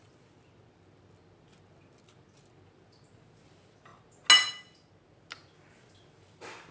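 A glass baking dish clinks once sharply about halfway through and rings briefly as chicken pieces are set into it by hand. A small click follows, then a duller knock near the end.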